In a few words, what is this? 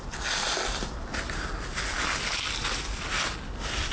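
plastic wrap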